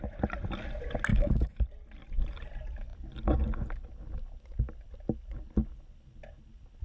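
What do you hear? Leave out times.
Muffled underwater pool noise picked up by a submerged GoPro camera: churning water and bubbling with irregular knocks and thumps.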